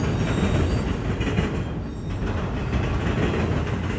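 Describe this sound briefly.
Freight train of autorack cars rolling past close by.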